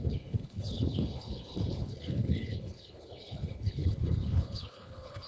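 Small birds chirping in short, repeated notes, over a low rumble that comes and goes in gusts.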